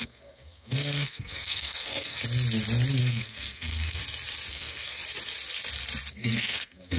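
Flour-dredged Black Sea gobies frying in hot oil in a pan: a steady sizzling hiss.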